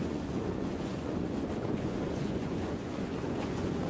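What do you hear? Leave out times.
Steady wind buffeting the microphone over the rush and wash of water along the hull of a sailing boat under way.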